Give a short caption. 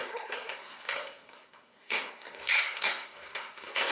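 Latex modelling balloons being twisted and handled, the rubber squeaking and rubbing in short spells.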